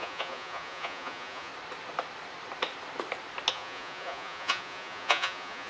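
Irregular light clicks and taps from hands and a tool working on the plastic housing of a Bosch pressure washer while its screws are taken out, the sharpest two clicks about four and a half seconds in.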